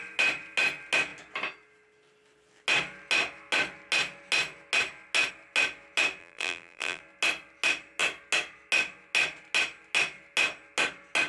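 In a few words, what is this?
hammer on anvil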